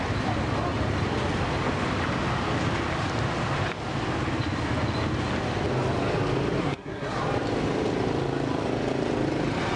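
Steady street noise with a low running engine hum and indistinct voices, broken by two brief dropouts about four and seven seconds in.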